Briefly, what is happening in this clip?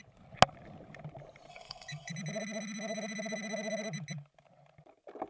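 Underwater metal detector sounding its target tones: a series of beeps, some low and some high-pitched.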